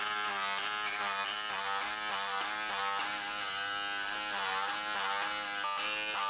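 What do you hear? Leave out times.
Small battery-powered pore vacuum (blackhead suction cleanser) buzzing, its pitch shifting up and down in steps while it is pressed to the nose.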